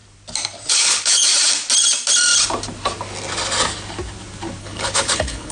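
Wooden parts knocking and sliding against each other in a few short, loud clattering bursts, then a chisel paring and scraping at the end of an oak block with small ticks.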